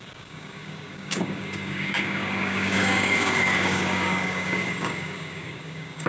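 A motor vehicle passing by, swelling and fading over a few seconds in the middle. A few sharp clicks and knocks come from the converter's circuit board being handled and set down, the loudest near the end.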